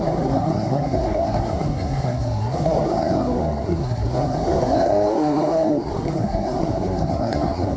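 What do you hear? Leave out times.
Engine of a 650-horsepower BFD sand rail, heard from inside the cockpit, revving up and falling back several times as it is driven over the sand.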